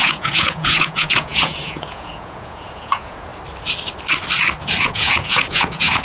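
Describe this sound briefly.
Knife blade shaving wood off a stick in a quick series of scraping strokes.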